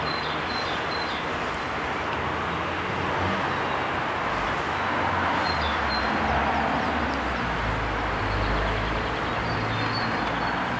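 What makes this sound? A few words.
ambience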